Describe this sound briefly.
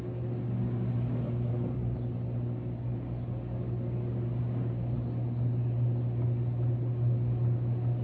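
Brastemp Vantage top-load washer spinning its basket with a load of jeans: a steady hum.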